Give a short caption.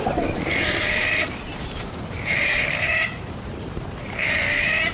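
Koala screaming during a fight between two male koalas.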